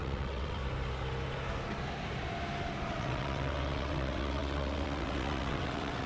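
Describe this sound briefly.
Sonalika DI 750 tractor's diesel engine running steadily under heavy load, pulling a trolley heaped with soil up a steep climb.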